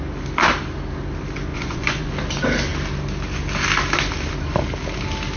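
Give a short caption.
Plastic and packing-tape wrapping on a long parcel crinkling and crackling as it is handled and cut open with a knife.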